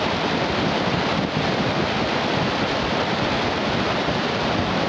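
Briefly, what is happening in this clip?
Steady rush of a muddy post-fire flash flood (debris flow) pouring down a steep streambed, with boulders rolling along the bed under the water.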